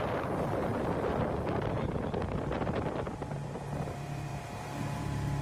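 Small boat's outboard motor running under way, with wind buffeting the microphone. About three seconds in, the wind noise eases and the motor's steady hum stands out.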